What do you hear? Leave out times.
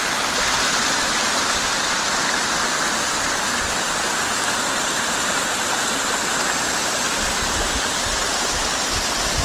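Shallow stream water running and rippling over stones in a steady rush.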